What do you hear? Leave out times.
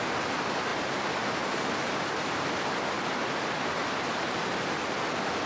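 Steady, even rush of a tall, partly frozen waterfall, water still falling through the ice.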